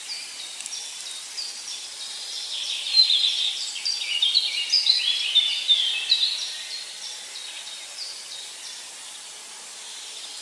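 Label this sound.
songbird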